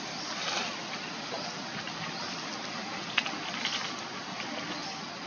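Steady outdoor background hiss with faint high chirps, a brief rustle near the start and a few sharp clicks about three and three and a half seconds in.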